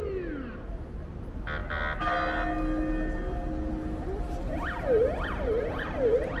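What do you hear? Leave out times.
Emergency vehicle siren on a city street: a fast yelp.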